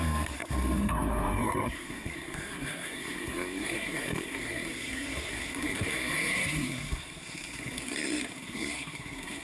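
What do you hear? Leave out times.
KTM 200 XC two-stroke enduro bike's engine revving up and down under load.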